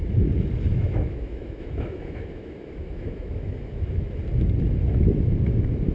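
Wind buffeting a moving body-worn camera's microphone, with a low rumble from travelling fast along a muddy woodland trail. It eases off in the middle and builds again near the end.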